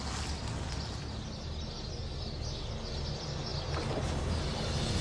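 A car driving slowly up to the house: a low, steady engine and tyre rumble.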